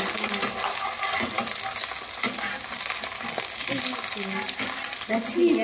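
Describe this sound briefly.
Eggs frying in a frying pan, sizzling steadily with scattered small clicks.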